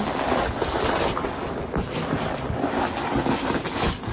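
Packing stuffing rustling and crinkling as it is pulled out of a mini backpack, with one sharp tap about two seconds in.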